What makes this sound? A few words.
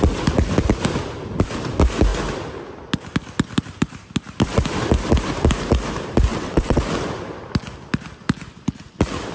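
fireworks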